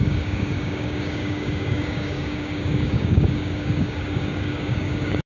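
Wind rumbling and buffeting on a phone microphone outdoors, over a steady low mechanical hum with one constant tone.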